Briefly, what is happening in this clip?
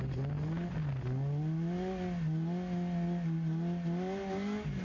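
Engine of a Peugeot autocross car heard from inside the cabin, driven hard on a dirt track.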